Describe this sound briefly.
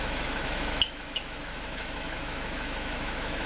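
Click-type torque wrench tightening the connecting-rod cap bolts of a Toyota 2KD diesel engine.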